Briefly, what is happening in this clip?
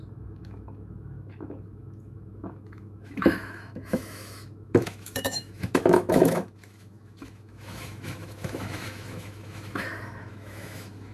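Tableware clinking and clattering as dishes and cutlery are handled.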